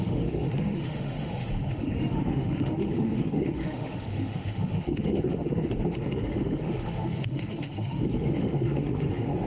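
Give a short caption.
Underwater, a scuba diver's regulator breathing.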